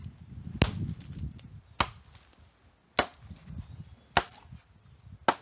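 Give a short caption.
A heavy 14-inch machete chopping dry jurema wood on a tree stump.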